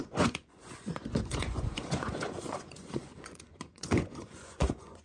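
A utility knife slicing through packing tape on a cardboard box: scraping and tape crackling, broken by sharp clicks and knocks, the loudest near the start and again about four seconds in.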